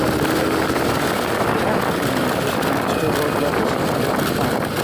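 Motorcycle engine running steadily while riding, under loud wind rush on the microphone. The sound cuts in suddenly at the start.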